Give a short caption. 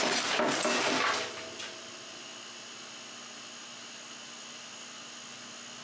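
Air compressor humming steadily.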